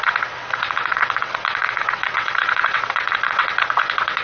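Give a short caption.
Keystrokes on a TX66 custom mechanical keyboard, typed in quick bursts of clicks with short pauses between them, over a faint steady low hum.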